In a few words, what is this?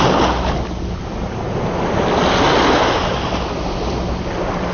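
waves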